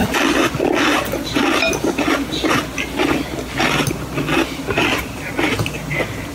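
A plastic fork scraping and tapping in a glass salad bowl, mixed with chewing and crunching of salad. It comes as a string of short scrapes and crunches, a little more than one a second.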